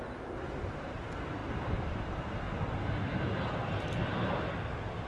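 McDonnell Douglas MD-81 airliner's rear-mounted Pratt & Whitney JT8D turbofans, a steady rushing jet noise that swells a little about three and a half seconds in and eases toward the end.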